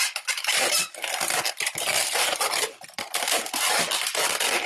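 Inflated latex twisting balloons squeaking and rubbing under the hands as they are squeezed and twisted, in a run of irregular scratchy squeaks with brief pauses.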